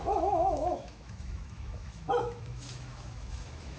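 A dog giving a long whine that wavers up and down in pitch for about a second, then two short barks about two seconds apart.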